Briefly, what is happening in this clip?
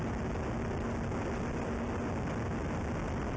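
Snowmobile engine running at a steady cruising speed, loud and unbroken, mixed with wind rushing over the microphone.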